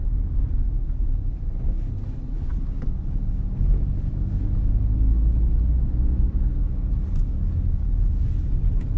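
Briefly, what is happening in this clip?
Steady low rumble of a car driving slowly.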